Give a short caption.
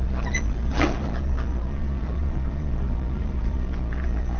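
Caterpillar 312C hydraulic excavator's diesel engine running steadily under load as it digs and spreads loose soil, with several sharp clanks from the bucket and arm linkage.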